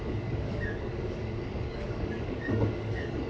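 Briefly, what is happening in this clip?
Cabin noise of a local electric train running: a steady low rumble from the wheels and running gear.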